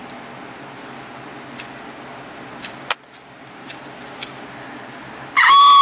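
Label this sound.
scream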